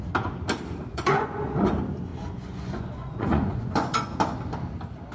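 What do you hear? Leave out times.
Steel shipping-container door being unlatched and opened.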